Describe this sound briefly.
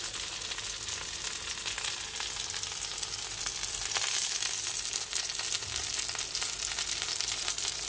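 Burger patty topped with kaşar cheese and julienned sausage, with the buns alongside, sizzling and crackling steadily in a little oil in a nonstick frying pan while the cheese melts.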